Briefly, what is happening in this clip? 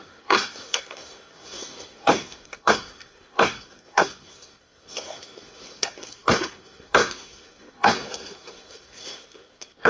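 A bolo (machete) chopping a felled bamboo pole.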